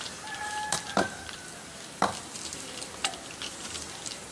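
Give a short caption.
Meat cleaver chopping pork on a wooden chopping block: about ten sharp, irregularly spaced chops, some coming in quick pairs.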